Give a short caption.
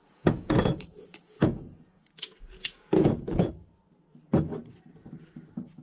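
Metal hand tools and a steel track rod knocked and set down on a workbench.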